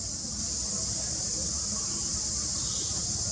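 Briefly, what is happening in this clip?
Steady high-pitched drone of insects over a low background rumble.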